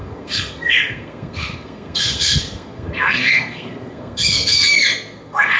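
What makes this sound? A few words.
parrot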